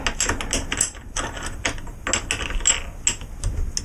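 Irregular light clicks and taps, a few a second, from a metal quick-release plate being handled and pressed into a Manfrotto tripod head's plastic platform. The sharpest clicks come about a second in and again near three seconds.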